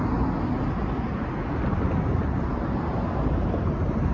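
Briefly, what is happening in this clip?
Road traffic: cars and a pickup truck driving by, a steady wash of tyre and engine noise.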